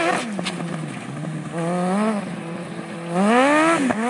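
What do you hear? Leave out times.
Go-kart with a 1000cc motorcycle engine revving up and dropping back over and over as it drifts and spins, with its tyres squealing.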